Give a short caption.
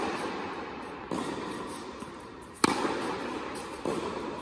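A tennis ball being struck with a racquet and bouncing on an indoor hard court during a groundstroke drill.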